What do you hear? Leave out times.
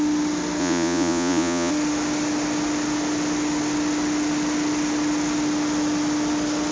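Centrifugal blowers and their electric motors running in a biomass gasifier plant: a loud, steady machine drone with a constant hum tone running through it.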